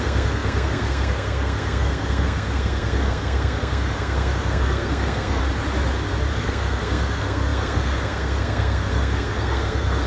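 Passenger ferry under way: a steady low engine rumble with a constant rush of water.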